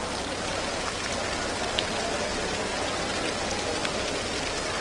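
Steady rain-like hiss of water spraying onto the diving pool's surface, with one faint click about two seconds in.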